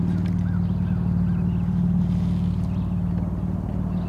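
Small boat motor running at a steady idle: an even low hum that holds the same pitch throughout.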